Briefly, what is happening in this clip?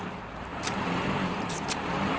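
Car engine running with an uneven, wavering revving, with scattered sharp clicks over it.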